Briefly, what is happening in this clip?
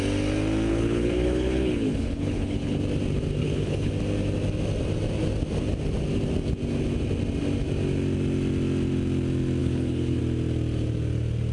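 Suzuki SV650's V-twin engine running under load on a winding road.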